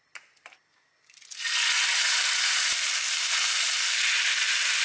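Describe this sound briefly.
Thinly sliced beef sizzling in a hot skillet, stirred and scraped with a wooden spatula. A few clicks and a brief hiss come first.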